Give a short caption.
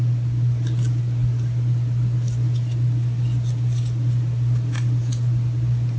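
A few faint, scattered clicks and scrapes from a plastic syringe drawing melted gallium back up off a palm, over a steady low hum.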